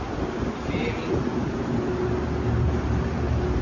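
Wind buffeting the microphone, heard as a low rumble, with a faint steady hum underneath.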